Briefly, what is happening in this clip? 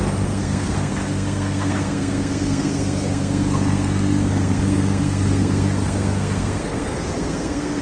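Automatic tunnel car wash at work: Holz cloth wrap brushes, top brushes and side washers spinning and scrubbing a car under water spray, over a steady motor and pump hum.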